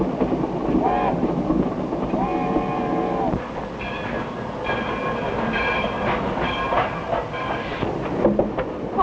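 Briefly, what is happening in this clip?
Passenger train running on the rails, a steady rumble with the rhythmic clatter of wheels over rail joints.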